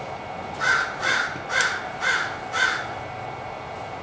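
A crow cawing five times in a row, about two caws a second.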